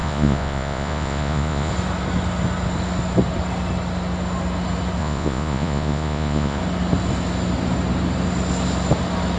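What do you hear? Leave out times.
Diesel locomotive of a GO commuter train running steadily, a low even hum.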